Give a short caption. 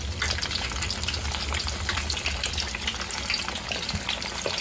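Battered fish deep-frying in hot grease in a pot: a steady crackling sizzle.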